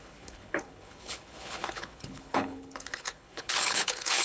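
Light metallic clicks and taps of metal engine parts being handled on the engine block, a few ringing briefly. Near the end a loud rough hissing or scrubbing noise starts.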